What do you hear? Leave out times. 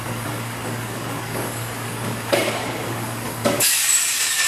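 Semi-automatic PET bottle blow moulding machine: a steady hum with a few knocks as preforms are handled.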